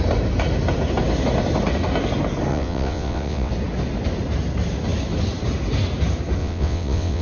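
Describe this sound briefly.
Freight train of boxcars and covered hopper cars rolling past: a steady heavy rumble with the wheels clacking over rail joints and occasional sharp metallic clicks.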